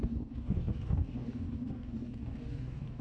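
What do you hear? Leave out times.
Heavy wind buffeting the microphone.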